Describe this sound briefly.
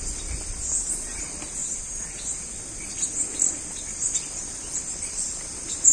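Steady, faint, high-pitched chorus of insects, with short bird chirps scattered through it.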